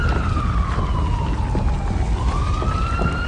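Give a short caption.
A siren wails.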